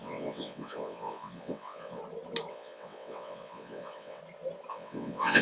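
Light clicks and taps of circuit boards and wiring being handled on a workbench, a few sharp ones, the loudest near the end, over a faint steady background noise.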